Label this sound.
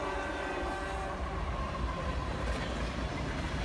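freight train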